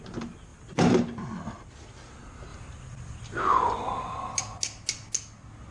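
Handling sounds from work on a mower's plastic discharge chute: two sharp knocks about a second apart, a rustle, then four quick sharp clicks about four a second.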